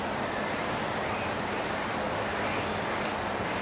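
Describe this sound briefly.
Crickets singing: one steady high-pitched trill that holds unbroken, over faint background hiss.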